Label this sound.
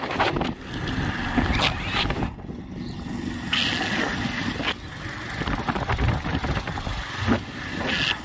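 motorcycle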